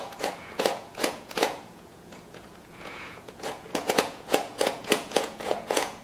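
Polyurethane-resin Icosaminx twisty puzzle being turned by hand: a run of quick plastic clacks as its layers are twisted round, about three a second. The clacks pause about one and a half seconds in and start again about a second and a half later.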